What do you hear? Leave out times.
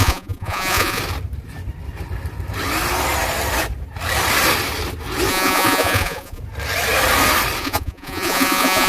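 Kyosho Blizzard radio-controlled snowcat driving in stop-start bursts, its electric motor and gearbox whining and its tracks grinding over wet pavement and slush, with brief pauses between throttle bursts.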